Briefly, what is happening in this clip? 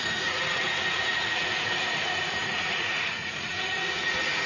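Bandsaw running and cutting a curved line through plywood, a steady whir of motor and blade.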